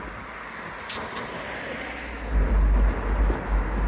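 Street ambience on a walk: a steady outdoor hiss with a low rumble that swells to its loudest near three seconds in. There are two short, sharp ticks a little after a second in.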